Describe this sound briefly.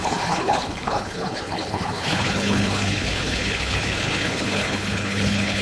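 Neff dishwasher drain pump running after a reset, a steady electric hum with water pouring and gurgling through as it pumps the sump out.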